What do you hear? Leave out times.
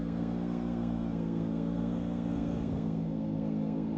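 Ported Vespa Matic scooter engine revving while riding.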